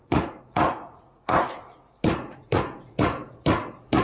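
Hammer tapping anchor bolts down into holes drilled in the floor to set them: about ten sharp strikes, roughly two a second, each with a short ring.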